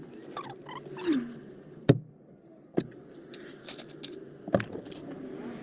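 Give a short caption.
Plastic dashboard trim being handled and fitted back into place: scattered clicks and knocks of hard plastic.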